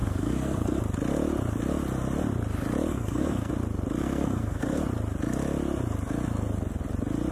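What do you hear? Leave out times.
KTM 450 dirt bike's single-cylinder four-stroke engine running under way, rising and falling over and over with the throttle.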